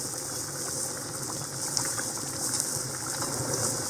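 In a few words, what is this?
boiling stock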